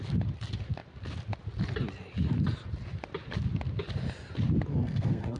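A person's voice talking in short bursts, with footsteps on dry field soil as the phone is carried along.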